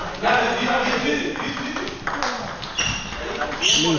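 Table tennis balls clicking off bats and the table in quick, irregular rallies, over background voices.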